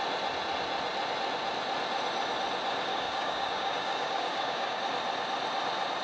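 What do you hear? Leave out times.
Steady engine-like running of radio-controlled model machinery.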